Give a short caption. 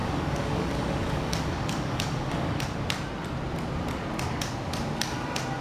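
Laptop keyboard keys clicking as a small child's hands press them at random.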